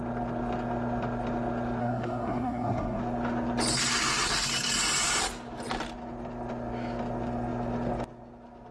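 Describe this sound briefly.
A drill press runs with a steady motor hum while a cobalt bit drills through the very hard steel of a chainsaw bar, in bursts of grinding noise. After a short break it drills 1/4-inch plywood.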